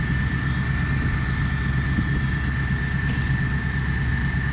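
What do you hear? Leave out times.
Komatsu hydraulic excavator's diesel engine running steadily as it digs and loads a dump truck, with a steady high whine over the rumble.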